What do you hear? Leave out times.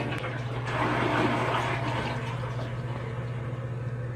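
Toilet flushing.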